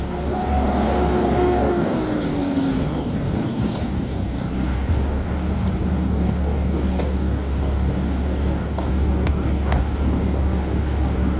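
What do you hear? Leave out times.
Mack LE garbage truck's diesel engine idling steadily, with loud knocks and bangs as trash carts are dumped into its front carry can.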